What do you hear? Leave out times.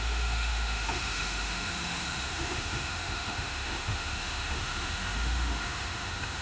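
Steam locomotive K163, a Victorian Railways K class 2-8-0, standing with a steady hiss of steam, with wind buffeting the microphone in gusts.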